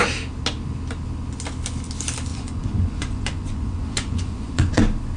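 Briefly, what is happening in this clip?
Handling of trading cards and the cardboard box: light irregular clicks and a couple of short rustles.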